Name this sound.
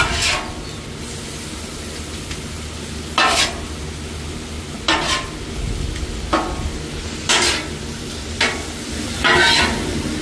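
griddle spatula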